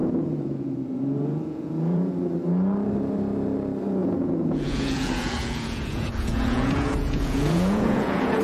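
A car engine revving up and down in repeated swells. About four and a half seconds in, a rush of road noise joins it.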